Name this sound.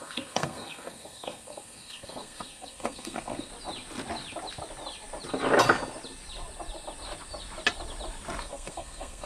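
rooster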